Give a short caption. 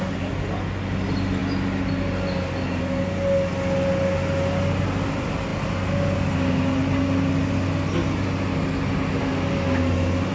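Komatsu PC200 hydraulic excavator's diesel engine running steadily while the boom, arm and upper structure are worked.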